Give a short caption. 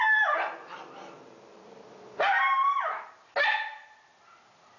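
Italian greyhound barking over and over.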